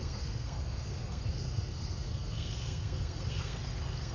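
Steady low rumble with insects trilling in a steady high band behind it.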